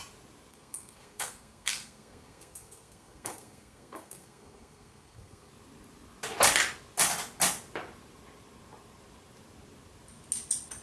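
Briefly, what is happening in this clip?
Small steel engine parts clicking and clinking in the hands as a miniature crankshaft and its connecting rods are handled and fitted together. Scattered light clicks.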